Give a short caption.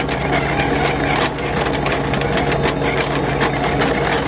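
Tractor pulling a drainage tile plow through the ground: a steady engine drone under a busy, irregular crackle of soil and crop stubble breaking around the plow boot as it lays drain tubing.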